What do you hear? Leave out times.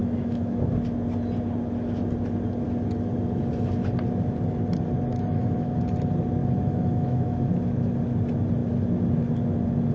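Steady running noise heard from inside an E3-series Komachi mini-Shinkansen car moving at speed, with a constant low hum and a fainter higher tone and a few faint clicks.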